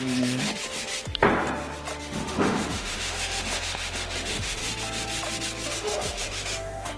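Hand-sanding the wooden frame of a bentwood rocking chair: quick back-and-forth rubbing strokes, a few a second, as the old varnish is sanded off.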